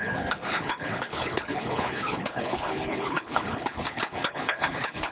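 Metal spatulas scraping and clacking on a large flat steel griddle pan as a fried shellfish omelette is turned, in a quick, uneven run of knocks.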